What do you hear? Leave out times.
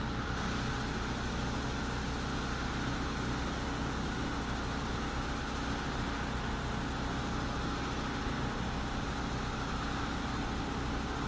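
Farm tractor engine running steadily under a constant load as it pulls a planter, an even drone that barely changes.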